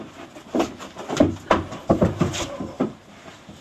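A scuffle in which one person wrestles another to the ground: a run of thumps and scuffling with grunts, loudest in the middle.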